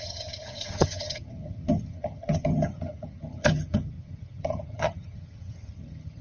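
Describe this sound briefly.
Oil and pancake batter sizzling in the heated base of an electric kettle, in stretches that start and stop abruptly.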